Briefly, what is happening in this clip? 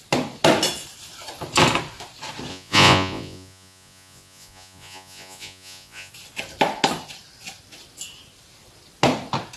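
A plastic bag of sodium acetate being handled and tipped over a steel saucepan: scattered rustles and knocks.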